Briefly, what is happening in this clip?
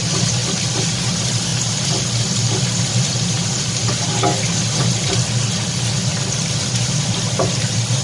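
Sliced onions, ginger and garlic sizzling in hot oil in a nonstick frying pan, a steady hiss, with soft scrapes and taps now and then as a wooden spatula stirs them.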